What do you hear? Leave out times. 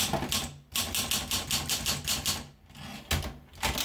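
Olympia SM2 manual portable typewriter being typed on: quick runs of key strikes, type bars snapping against the platen, broken by short pauses.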